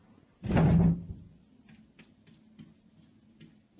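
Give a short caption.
A series of light taps on window glass as a cat paws at the pane where a man's hand presses from outside.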